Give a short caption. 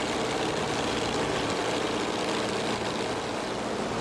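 Steady drone of the B-24 Liberator's four Pratt & Whitney R-1830 radial engines and propellers in cruise, heard from inside the fuselage.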